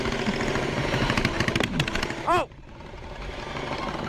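Modified ride-on lawn mower's engine running steadily under way at riding speed, heard from on board with wind on the microphone.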